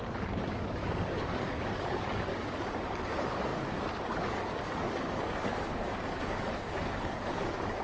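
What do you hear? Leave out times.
Steady rush of rough open-sea water with wind blowing across it.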